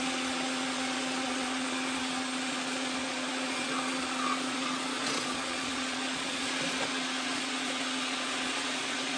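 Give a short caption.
Many robot vacuums running at once: a steady whirring drone with a constant low hum, and a few faint knocks as the robots bump about.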